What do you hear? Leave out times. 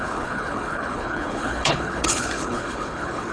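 Handling noise: about nine sharp clicks and knocks at irregular intervals.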